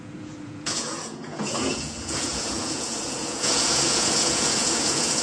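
Handheld shower head spraying water, a steady hiss that starts about half a second in and grows louder in two steps.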